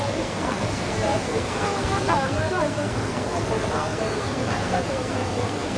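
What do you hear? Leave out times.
The Horseshoe Falls at Niagara: a steady, loud rush of falling water and spray heard up close from the boat. Many scattered voices call out over it.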